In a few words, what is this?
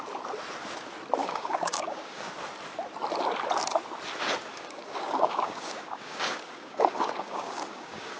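canoe paddle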